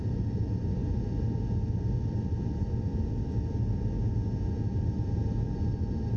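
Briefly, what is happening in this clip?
Tupolev Tu-154M airliner's rear-mounted turbofan engines heard from inside the cabin, running steadily at low taxi power while the aircraft rolls along the taxiway: a constant low rumble with a steady high whine over it.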